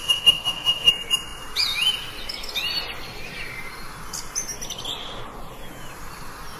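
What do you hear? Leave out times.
Wild birds chirping and calling.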